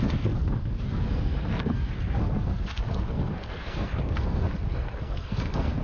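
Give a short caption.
Wind buffeting the microphone in gusts, over choppy water slapping around a plastic sit-on-top kayak.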